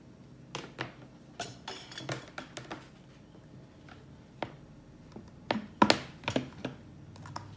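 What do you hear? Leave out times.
Scattered clicks, taps and knocks from a beer can and a glass food container with a snap-lock plastic lid being handled on a table: the can's ring-pull is opened, and the lid's clips are unlatched and the lid lifted off.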